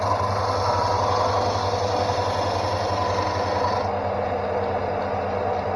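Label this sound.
disc sander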